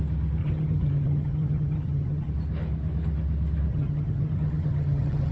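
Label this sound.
diesel locomotive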